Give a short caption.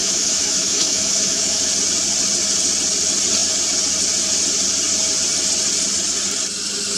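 Outdoor natural ambience of small birds chirping repeatedly over a steady high insect drone.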